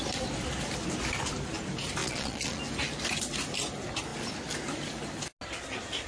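Outdoor background noise: a steady low rumble with scattered short clicks and ticks. The sound cuts out for a moment near the end.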